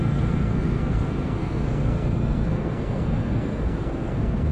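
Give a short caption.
City street traffic.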